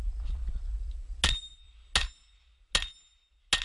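Four rapid 9mm shots from a Glock 34 pistol, about three-quarters of a second apart, each followed by the brief high ring of a steel plate being hit. A low rumble on the microphone comes before the first shot.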